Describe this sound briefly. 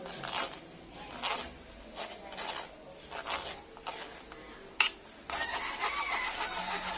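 A metal spoon scraping beaten egg through a fine stainless-steel mesh sieve to strain it. It goes in long runs of quick, even strokes, broken by a few short pauses.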